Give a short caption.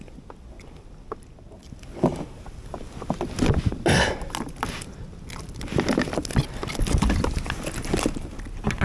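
Scattered knocks, rubbing and handling noises of a hooked trout being landed and handled in a small kayak, with several louder short bursts as the fish thrashes.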